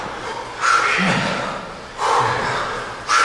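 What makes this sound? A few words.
breathing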